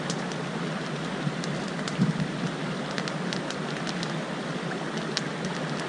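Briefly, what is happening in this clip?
Small campfire crackling: irregular sharp pops and snaps over a steady hiss.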